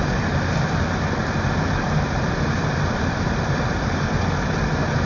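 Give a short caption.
Vehicle engines idling steadily, an even low rumble with no breaks.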